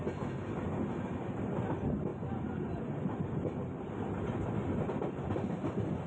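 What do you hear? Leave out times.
Passenger train coach running at speed, heard at its open door: a steady noise of steel wheels on the track, with a few clicks from the rail joints.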